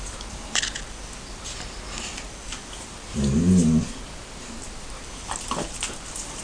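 Two dogs play-wrestling: one gives a short low growl about halfway through and another brief one at the end, amid scattered light clicks and scuffles.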